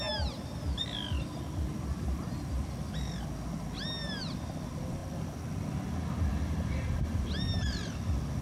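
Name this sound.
animal call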